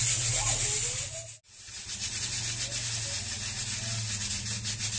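Steady low hum with a hiss over it, like a running fan or other small motor. It cuts out for an instant about one and a half seconds in, then carries on.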